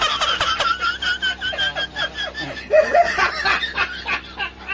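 A man laughing, high-pitched and without letup, in quick repeated pulses of cackling.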